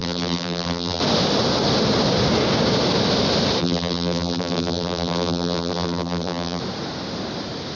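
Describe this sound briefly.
Ocean waves breaking and washing up the beach in two long surges.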